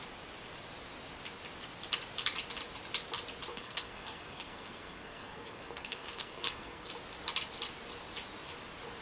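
European hedgehog crunching dry kitten biscuits from a bowl: faint clusters of quick, crisp clicks in two spells of about two seconds each, with a few more near the end.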